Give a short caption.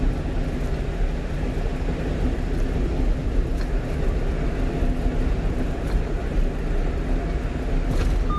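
Steady engine and road noise inside the cab of a one-ton truck cruising at highway speed, with a constant low engine drone.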